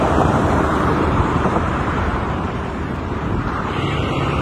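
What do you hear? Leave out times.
Road traffic noise: a steady hum of passing vehicles.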